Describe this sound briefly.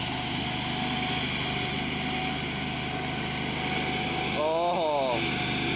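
Ventrac compact tractor's engine and front-mounted leaf blower running steadily while blowing leaves.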